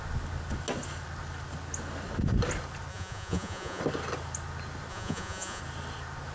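Snow brush sweeping and knocking snow off a car windshield: scattered dull thumps and knocks, the loudest about two and a half seconds in, over a steady low hum.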